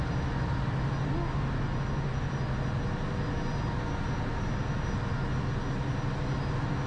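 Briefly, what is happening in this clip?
Steady, unchanging low drone of a car ferry's engines, heard on its enclosed vehicle deck.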